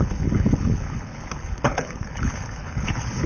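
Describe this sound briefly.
Mountain bike ridden over a rough dirt singletrack, heard from a camera mounted on the bike: continuous rattling and clicking of the bike over the bumps, brush scraping past, and low rumbling buffets of wind or jolts on the microphone.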